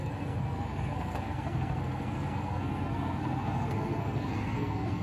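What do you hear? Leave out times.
Steady low engine drone.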